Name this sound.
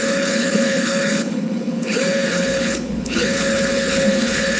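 wire feeder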